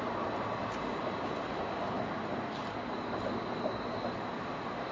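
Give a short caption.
Škoda ForCity low-floor electric tram moving off along the rails.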